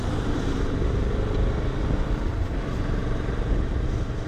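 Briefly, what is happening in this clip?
Motorcycle engine running at road speed with steady wind rush on the mic.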